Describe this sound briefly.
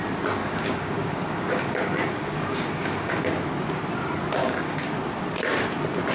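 Hand tools knocking and clicking against a moulded plastic tool case as they are pressed into and worked out of its slots: scattered light clicks.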